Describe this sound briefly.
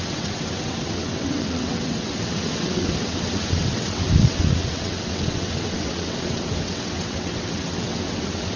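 Heavy rain falling as a steady hiss.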